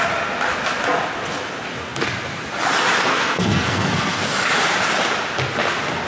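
Ice hockey rink sounds: skates scraping on the ice, with a swell of scraping about two and a half seconds in and a single bang of players or the puck against the boards just after it.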